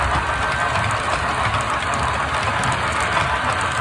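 Model railroad freight cars rolling steadily past on the track, wheels running with a continuous rumble and light clicking.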